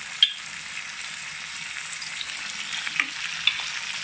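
Green peas, cashews and whole spices sizzling steadily in hot oil in a nonstick kadhai on full flame, stirred with a wooden spatula. A few sharp clicks break the sizzle, the loudest about half a second in.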